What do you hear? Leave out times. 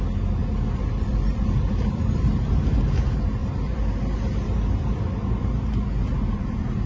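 Low, steady rumble of a car driving along a city street: engine and tyre road noise.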